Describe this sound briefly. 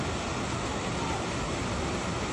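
Floodwater of a swollen river rushing under and against a bridge: a loud, steady wash of churning water noise.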